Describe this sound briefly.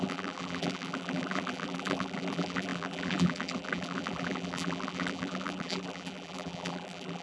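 Wood fire burning in a King Camp wood-burning camp stove.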